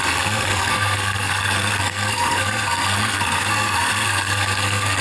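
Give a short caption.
Supercharged alcohol-burning 540ci V8 of a flatbottom drag boat running steadily at low speed, heard from the cockpit.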